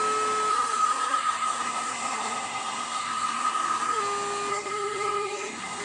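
Table-mounted router spinning a chamfer bit with a steady high whine while a hardwood board is fed past it, cutting a decorative chamfer along the edge. The whine drops slightly in pitch for a few seconds while the bit is cutting.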